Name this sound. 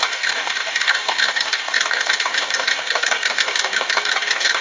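wrench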